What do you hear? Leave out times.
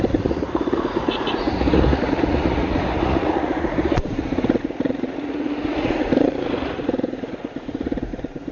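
200cc Gladiator GP-2 motorcycle engine running steadily on the move, with wind and road noise.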